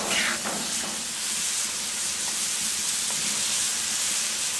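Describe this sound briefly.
Moose meat, mushrooms and vegetables sizzling in a wok over an open wood fire.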